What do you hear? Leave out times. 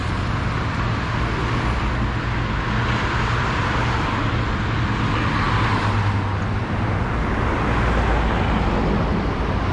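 Road traffic: cars passing close by, a steady rush of tyre noise and engine hum.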